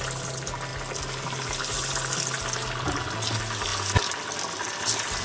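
Semolina-coated potato-and-poha donuts sizzling steadily in hot oil in a kadhai, deep frying just after they go in. A single sharp click comes about four seconds in.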